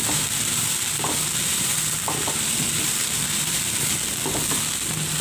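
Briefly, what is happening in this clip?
Ground coconut and chilli paste frying in oil in a kadai, sizzling steadily while a spatula stirs and scrapes it, with scattered taps of the spatula on the pan.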